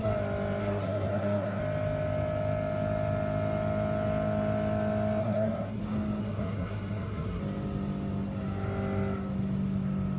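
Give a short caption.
Honda Civic VTi four-cylinder engine with an HKS aftermarket exhaust, heard from inside the cabin while driving. The engine note sinks slowly over long stretches.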